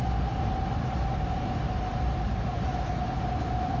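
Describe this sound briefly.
Cabin running noise of a Kyushu Shinkansen 800 series train at speed: a steady low rumble with a faint whine that falls slowly in pitch as the train slows.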